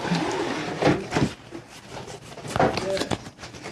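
Pokémon trading cards handled and flipped through by hand: faint light ticks and rustles of card stock, with a couple of brief low voices.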